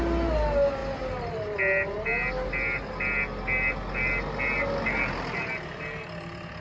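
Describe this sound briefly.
JCB 3DX backhoe loader's diesel engine running.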